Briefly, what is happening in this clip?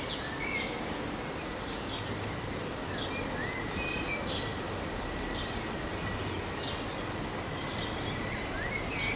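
Outdoor ambience: small birds chirping and twittering over a steady background hiss.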